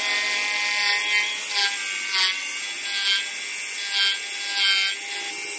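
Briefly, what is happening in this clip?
Metal being cut on a lathe: a cutter spinning in a drill chuck scrapes into a metal part held in the four-jaw chuck. The cutting noise is loud and continuous.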